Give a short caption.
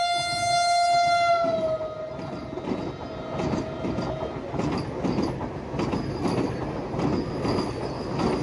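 Vande Bharat Express trainset sounding one long horn note whose pitch drops as it reaches the camera.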